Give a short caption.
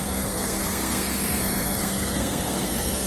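Giraffe Tools Grandfalls electric pressure washer running steadily, its motor-driven pump giving a constant hum under the hiss of the water jet as it rinses soap foam off the car's panels.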